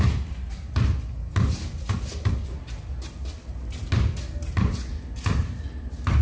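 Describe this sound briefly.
A basketball being dribbled hard on a concrete surface during cone dribbling drills.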